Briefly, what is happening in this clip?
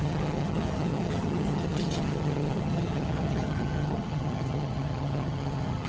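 Kominato Railway diesel railcar running along the track, heard from the cab: a steady low engine and running hum with occasional sharp clacks from the wheels on the rails.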